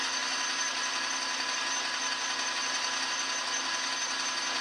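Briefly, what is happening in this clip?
Metal lathe running steadily while a carrbide tool takes a roughing cut on a metal bar, a steady machine whine made of several tones.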